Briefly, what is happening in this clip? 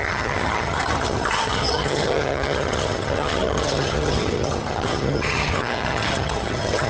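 Table tennis balls clicking and pinging on tables and bats from rallies elsewhere in a sports hall, over a background of chatter.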